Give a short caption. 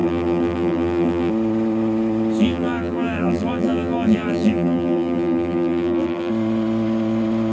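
Tractor engine running at a steady speed, a constant even drone throughout.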